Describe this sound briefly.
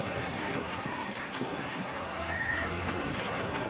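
Komatsu PC210 hydraulic excavators' diesel engines running under load while digging sand, the low engine note swelling and easing as the near machine works its bucket.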